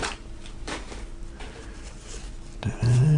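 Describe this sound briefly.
Paper wrapper of a 1991 Fleer basketball card pack crinkling and tearing as it is peeled off the stack of cards.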